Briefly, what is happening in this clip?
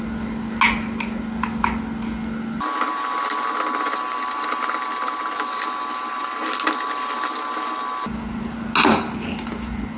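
Scattered light clicks and taps from small plastic model parts and a screwdriver being handled as a mesh grille is fitted to a miniature PVC engine model.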